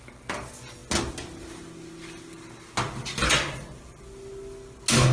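Top-load washing machine being handled: a few clicks and knocks as its control dial is turned and its lid is worked, ending in a loud bang near the end as the lid comes down.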